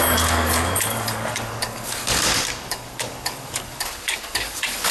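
Steady ticking, about three or four sharp clicks a second. A low hum fades out about a second in, and a brief rushing whoosh comes about two seconds in.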